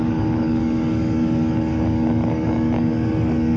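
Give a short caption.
Jet airliner's turbofan engines heard from inside the passenger cabin during the climb just after takeoff: a loud, steady drone with a strong low hum.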